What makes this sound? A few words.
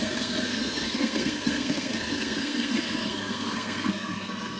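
garbage disposal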